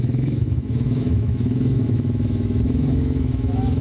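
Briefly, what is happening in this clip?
A motor running with a steady low hum.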